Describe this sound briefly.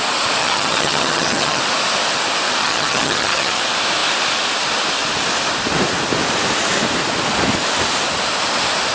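Heavy storm surf breaking and churning against a rocky shore, with strong wind buffeting the microphone.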